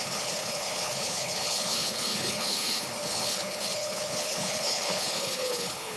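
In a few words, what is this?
table saw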